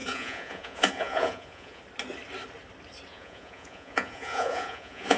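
Long metal spatula stirring a thick curry in a metal karahi, scraping the pan and knocking against its side about once a second.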